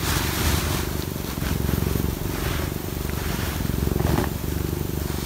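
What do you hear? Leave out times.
Domestic cat purring steadily, very close, the rumble swelling and easing with each breath, with a few brief soft rustles over it.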